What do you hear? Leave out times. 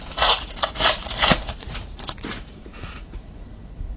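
A foil trading-card pack wrapper being torn open.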